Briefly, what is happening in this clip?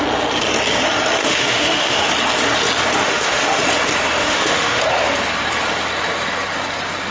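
O gauge model diesel freight train running on outdoor garden railway track.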